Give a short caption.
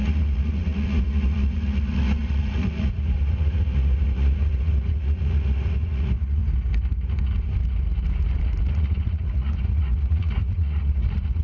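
Enduro race car's engine running hard around a dirt oval, heard from outside on the hood with heavy wind rumble on the microphone.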